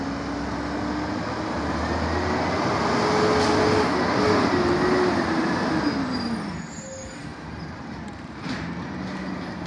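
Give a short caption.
Peterbilt garbage truck's diesel engine revving up and dropping back several times.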